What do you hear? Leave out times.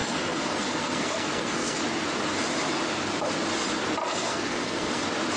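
Wooden spatula stirring and scraping dry desiccated coconut powder around a nonstick pan as it is dry-roasted.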